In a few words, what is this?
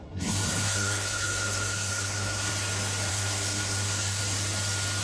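hand dryer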